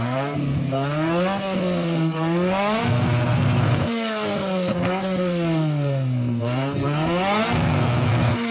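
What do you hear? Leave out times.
Volkswagen car engine revved over and over through its exhaust.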